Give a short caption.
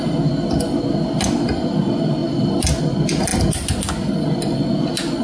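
Irregular small metallic clicks and ticks as a pick and tension wrench work the pins of a seven-pin brass dimple euro cylinder during lock picking, over a steady low hum. The clicks come at uneven intervals.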